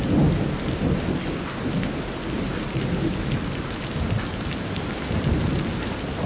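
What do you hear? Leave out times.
A thunderstorm: steady heavy rain with thunder rolling underneath.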